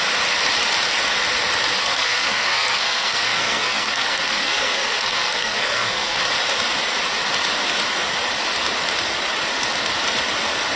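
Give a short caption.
HO scale freight cars rolling past on model track.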